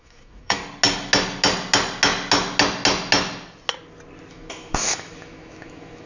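Hammer blows on a sheet-metal chain guard held over a metal post: a quick run of about eleven sharp, ringing strikes, three to four a second. Two single knocks follow.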